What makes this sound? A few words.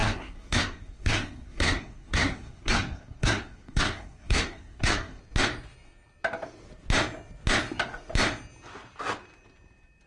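hammer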